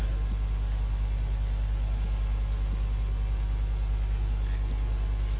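Steady low electrical hum with a faint high-pitched whine above it, unchanging throughout.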